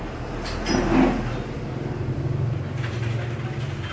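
A steady low hum, like an engine running somewhere, that is strongest in the second half, with a short rustling burst about a second in.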